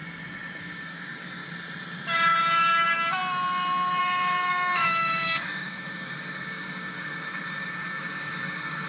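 Model BLS Re 465 electric locomotive's sound decoder sounding its horn. A blast of about three seconds starts about two seconds in and changes pitch twice, over a steady, quieter running noise from the model train.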